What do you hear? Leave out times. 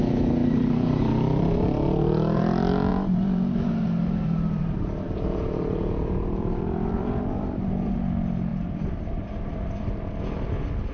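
Motorcycle engines revving through the gears, their pitch climbing and falling again and again.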